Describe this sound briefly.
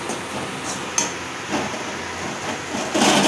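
A metal spoon scrapes and clinks against a metal kadai as an onion-tomato masala is stirred, with scattered short scrapes throughout.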